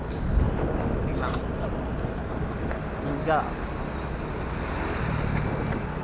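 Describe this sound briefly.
Wind rushing over the microphone with the low, steady rumble of a motorcycle riding along a road.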